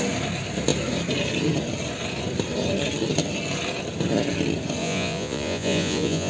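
Flat metal spatula stirring and scraping thick, reduced milk around an iron kadhai, mixing in citric acid, over a steady rushing background noise.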